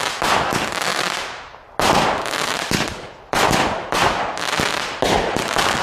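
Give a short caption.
A 'Crazy' firework barrage cake from the Supreme 6 pack firing volley after volley.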